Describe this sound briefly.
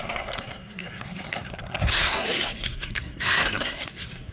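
Hand trowel digging into beach mud packed with mussel and barnacle shells, crunching and scraping.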